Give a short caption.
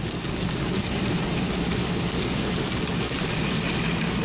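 Model diesel locomotive and its freight cars running past close by on the layout track: a steady electric-motor hum that swells as the train goes by, with faint clicking of wheels on the rails.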